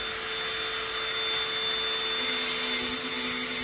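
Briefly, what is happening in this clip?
Power tool running steadily through a long cut in frame stock, with a constant motor whine under a rasping sawing noise that swells and fades as the cut goes.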